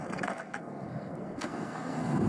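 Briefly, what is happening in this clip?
Skateboard wheels rolling on concrete, broken by sharp clacks of the board striking the ground and box.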